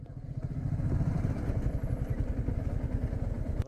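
Motorcycle engine running steadily at low revs, a rapid low exhaust pulsing with no rise or fall in speed. It cuts off suddenly just before the end.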